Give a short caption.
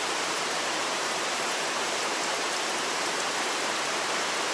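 Steady rush of water flowing through a narrow stream channel, an even hiss that does not change.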